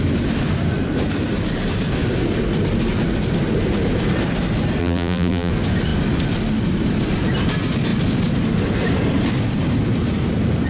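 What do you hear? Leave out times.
Double-stack intermodal well cars loaded with shipping containers rolling past: a steady, loud, low rumble with scattered clicks from the wheels on the rails.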